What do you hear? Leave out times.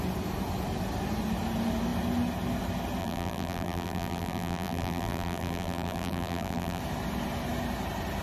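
CAT CT660 dump truck's 12.5-litre Caterpillar CT13 inline-six diesel running with the PTO engaged while the dump body lifts.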